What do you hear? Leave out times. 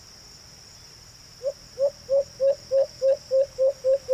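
White-eared brown dove calling.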